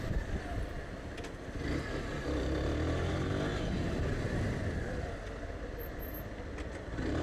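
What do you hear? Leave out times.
Sym Wolf 125 motorcycle's single-cylinder engine pulling away and easing off again and again in stop-and-go traffic.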